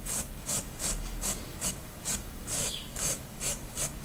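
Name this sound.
marker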